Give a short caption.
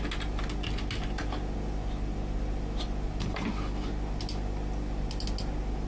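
Typing on a computer keyboard.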